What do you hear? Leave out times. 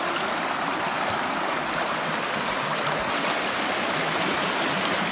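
Shallow river running over rocks and pebbles: a steady rushing, babbling sound of flowing water, with a few brief louder moments along the way.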